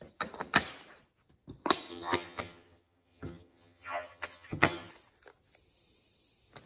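Small pine frame pieces knocked and slid on a workbench as they are set in a row, with several sharp knocks, and painter's tape peeled off in short rasping pulls.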